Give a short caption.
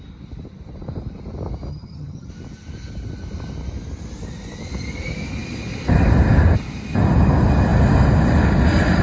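Airbus A319's CFM56-5B turbofan engines spooling up for takeoff.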